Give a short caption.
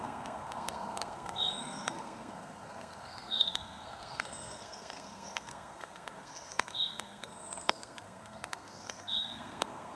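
Light rain falling, scattered drop ticks over a soft steady hiss.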